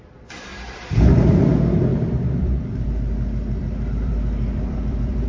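A 2024 Ford Mustang GT's 5.0-litre Coyote V8 starting up: about a second in, the engine catches with a loud flare, then settles into a steady, rumbling fast idle.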